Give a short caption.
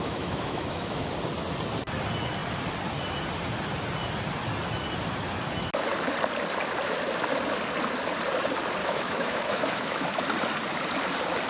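Shallow rocky stream running and splashing over stones, a steady rush of water.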